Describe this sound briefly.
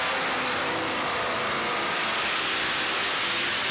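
Four-barrel carbureted, naturally aspirated 454 cubic-inch LSX V8 making a full-throttle dyno pull.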